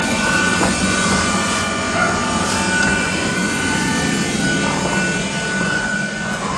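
A steady electrical hum with a faint high whine held above it.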